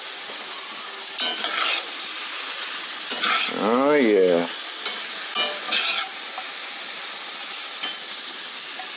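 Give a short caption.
Shrimp sizzling steadily in a hot cast iron skillet, with clicks and scrapes from a utensil stirring them against the pan.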